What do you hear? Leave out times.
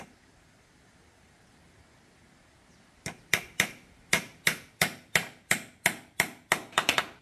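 A hand tool chopping into wood on a wooden block.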